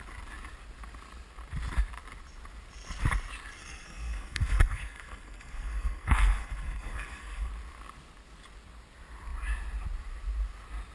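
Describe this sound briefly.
Skis sliding and scraping over snow, with wind buffeting the camera's microphone as a low rumble.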